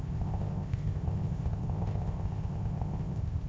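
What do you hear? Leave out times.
Boat engine running at low revs with a steady low rumble.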